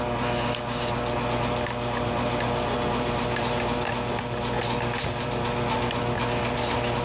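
A steady mechanical hum, with a few light clicks and taps over it.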